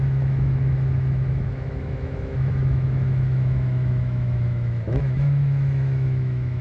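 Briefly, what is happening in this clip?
Motorcycle engine accelerating up through the gears.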